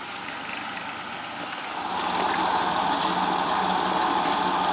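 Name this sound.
tractor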